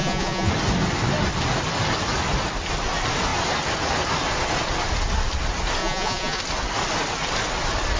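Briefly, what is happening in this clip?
Heavy tropical rain pouring steadily onto wooden decks, thatch and sea, with a low rumbling that swells and fades at times.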